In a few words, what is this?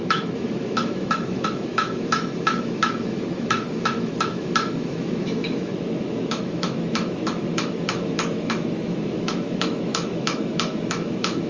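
hammer on anvil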